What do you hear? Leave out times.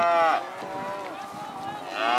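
Calves bawling while being driven. Three short calls come first.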